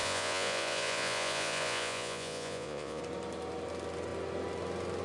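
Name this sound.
excavator grinding head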